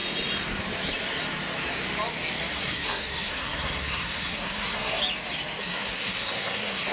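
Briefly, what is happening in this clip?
Street ambience at a roadside bird stall: people talking in the background over steady traffic noise, with small caged birds chirping now and then.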